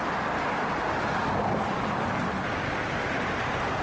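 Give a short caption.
Road traffic, cars passing with an engine hum in the first part.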